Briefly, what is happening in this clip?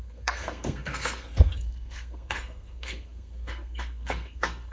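Close-up eating sounds.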